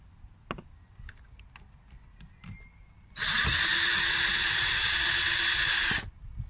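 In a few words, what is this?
electric screwdriver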